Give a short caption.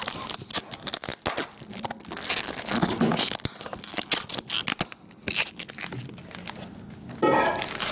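Packaging tape being ripped off and paper and plastic wrapping crinkling, a dense run of rustles, tears and small crackles.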